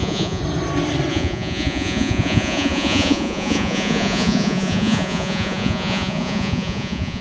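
An ATR 72 twin-turboprop airliner's engines and propellers giving a steady drone as it flies low past, flaring to land. The sound swells a little around the middle of the pass.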